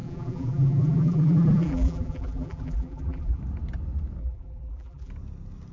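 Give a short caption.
Toyota Soarer GZ20's 2.0-litre twin-turbo inline-six running, heard from inside the cabin.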